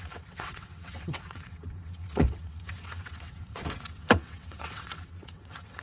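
Footsteps on a gravel and dirt driveway: a few separate steps, with one sharper tap about four seconds in.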